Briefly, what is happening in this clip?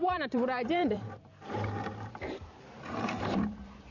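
Goats bleating.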